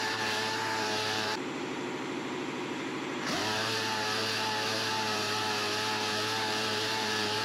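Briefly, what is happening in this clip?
Orbital sander running steadily with a whine while sanding a steel tube to an even finish for paint.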